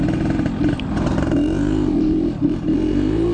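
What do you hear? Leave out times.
Yamaha RX-King's two-stroke single-cylinder engine running under way.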